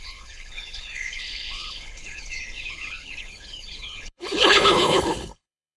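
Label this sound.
horse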